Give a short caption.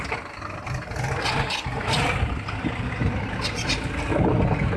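Mahindra 585 DI tractor's diesel engine running steadily under load while pulling an 11-tine cultivator through the soil, heard from the driver's seat.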